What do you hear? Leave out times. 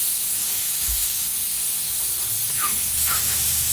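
Hot Blackstone flat-top griddle hissing steadily, with butter sizzling on it, before the burger patties go on.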